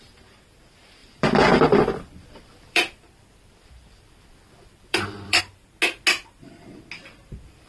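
Small hard objects being handled: a rattling clatter lasting about a second, about one and a half seconds in, then a string of short sharp clicks and knocks spread through the rest.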